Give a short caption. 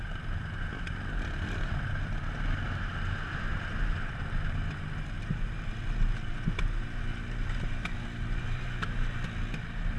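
2006 Beta RR450 four-stroke single-cylinder dirt bike engine running at low trail speed, heard from a camera mounted on the bike, its note rising and falling as the throttle opens and closes. Occasional knocks and rattles come from the bike over rough ground.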